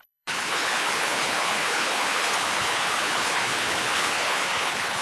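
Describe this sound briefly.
Wood campfire burning under a hanging pot.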